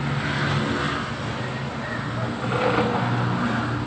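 A motor vehicle engine running, its pitch shifting up and down, louder about three seconds in.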